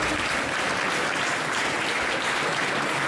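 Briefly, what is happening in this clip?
Audience applauding.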